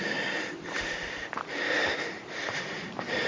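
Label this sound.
breathing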